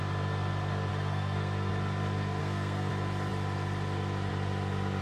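Tuk-tuk's petrol engine running steadily under load in second gear, climbing a steep hill, heard from inside the open cab.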